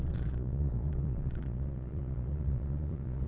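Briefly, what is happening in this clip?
Steady low road and engine rumble inside a moving car's cabin.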